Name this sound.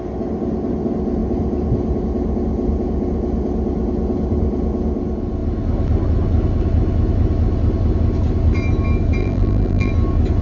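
diesel locomotive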